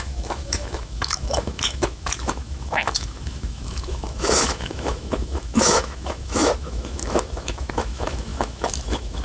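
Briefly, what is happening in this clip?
Crunchy chewing of a mouthful of raw vegetables (bean sprouts, lettuce, cabbage, carrot and cucumber): a dense, unbroken run of crisp crunches and mouth clicks.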